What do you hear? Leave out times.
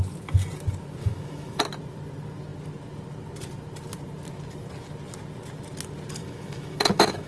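Metal tongs and a stirring utensil clicking, knocking and scraping against a pan as noodles are tossed and stirred in simmering sauce, over a steady low hum.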